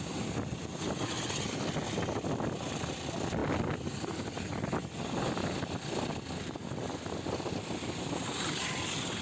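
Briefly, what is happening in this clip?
Steady engine and road noise of a moving vehicle, heard from on board, with air rushing over the microphone.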